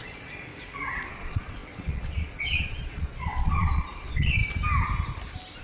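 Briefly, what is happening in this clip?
Birds calling.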